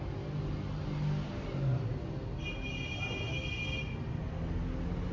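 Café room noise: a steady low rumble throughout, with a high ringing tone that sounds for about a second and a half around two and a half seconds in.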